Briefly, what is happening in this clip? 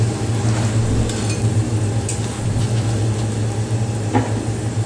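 Paratha frying in oil on a tawa, with a steady sizzle. A metal spatula clinks and scrapes against the griddle a handful of times as the flatbread is pressed and flipped.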